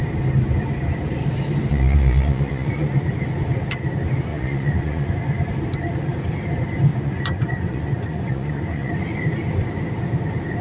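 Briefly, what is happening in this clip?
Truck driving on the road: steady engine and road rumble.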